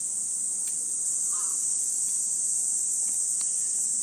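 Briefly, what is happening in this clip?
Insects singing in a continuous high-pitched drone that holds steady throughout.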